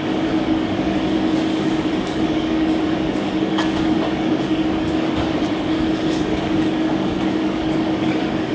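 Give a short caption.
Steady droning hum of kitchen ventilation, one constant low tone over an even rush of air, with a few faint light clicks.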